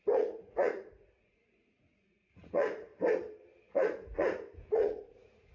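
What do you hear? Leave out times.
A large dog barking excitedly in play while chasing a remote-control toy car: about nine loud, deep barks in quick pairs and threes, with short pauses between the groups.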